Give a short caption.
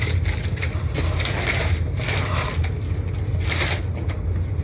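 Baseball cards rustling and clicking as they are leafed through by hand, in short irregular scrapes, over a low steady hum.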